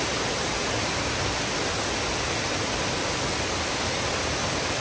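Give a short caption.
Steady rush of a small tiered waterfall, water cascading down stepped rock ledges into pools.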